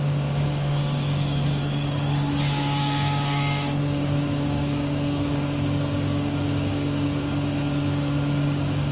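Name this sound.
table saw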